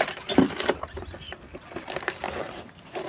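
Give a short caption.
Irregular rustling, scraping and knocking of a cardboard box as a hand gropes inside it for zebra doves (perkutut), with the birds scrabbling and fluttering against the cardboard.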